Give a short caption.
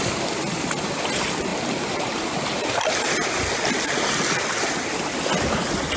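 Steady soft wash of sea water and wind along the shore, broken by a few short sharp clicks.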